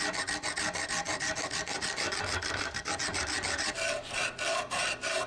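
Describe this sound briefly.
Hand files rasping on the steel head of a lath hammer held in a vise, stroke after stroke.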